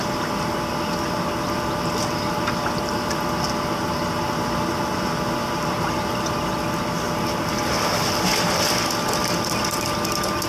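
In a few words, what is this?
pool pump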